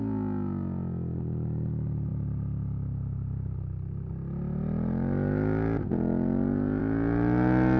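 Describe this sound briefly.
KTM 1290 Super Duke R's V-twin engine under way.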